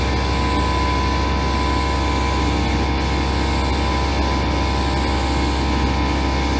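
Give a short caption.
HVLP spray gun hissing steadily as it sprays pre-catalyzed lacquer, over the constant drone of its air supply.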